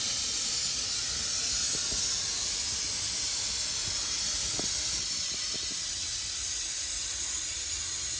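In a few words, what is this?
balloon inflator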